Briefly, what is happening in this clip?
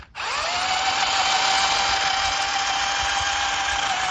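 Electric motor and gearbox of a small RC rock crawler whining in throttle bursts while it climbs loose sand.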